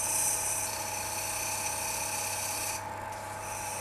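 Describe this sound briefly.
Wood lathe running with sandpaper held against the spinning turned blank: a steady motor hum under the hiss of sanding.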